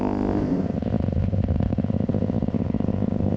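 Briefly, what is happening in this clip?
Sport quad engine revving up and down while riding a rough dirt trail, with the rattle and scrape of the machine over rocks and ruts.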